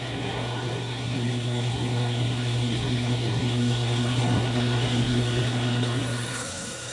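Table saw running with a steady low hum while a board is pushed through the blade on the miter gauge, making notch cuts with a single blade. The sound swells through the middle as the blade cuts and eases off near the end.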